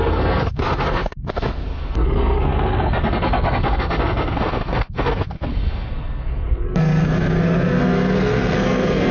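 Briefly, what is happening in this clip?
Twin-turbo LS3 V8 of a Drakan Spyder running hard at speed, its exhaust very loud, with two brief sudden dips in the sound.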